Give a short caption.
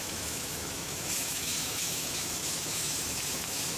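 Beef steak sizzling in a hot cast-iron grill pan, a steady hiss with fine crackling.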